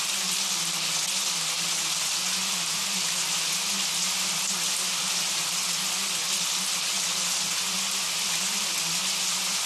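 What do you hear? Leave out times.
Steady, even rain falling, a constant hiss with the odd louder drop ticking through it and a low steady hum underneath.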